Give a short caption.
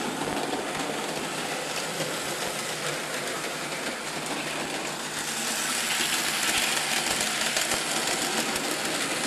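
Märklin model trains running on the layout.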